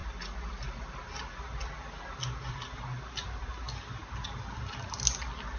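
Close-up chewing and mouth noises of a person eating banana with boneless danggit (dried fish): soft squishy chewing with small scattered clicks and smacks, and one sharper click just before the end.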